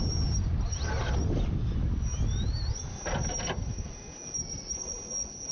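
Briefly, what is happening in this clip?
Radio-controlled rock crawler's electric motor and gears whining at one high, steady pitch as it crawls over rock.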